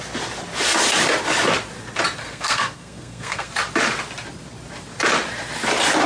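Cardboard and plastic blister-carded Hot Wheels cars being handled in a box: a string of short clicks, scrapes and rustles with quieter gaps between them.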